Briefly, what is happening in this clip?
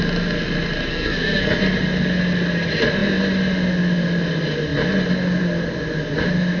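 Abarth racing car's engine heard from inside the cockpit at full throttle.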